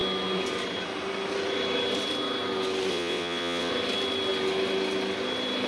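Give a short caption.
Hoover upright vacuum cleaner running steadily on carpet, its motor and brushroll giving a constant whine.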